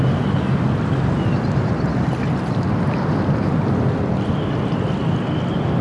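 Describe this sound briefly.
Wind buffeting the microphone over a steady outdoor rush.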